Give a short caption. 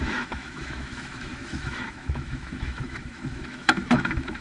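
Wind buffeting the microphone and water rushing along the hull of a Farr 280 racing sailboat heeled under sail.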